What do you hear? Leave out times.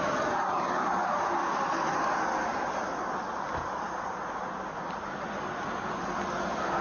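Roadside vehicle noise from a stopped semi-truck and passing traffic, picked up by a police body camera.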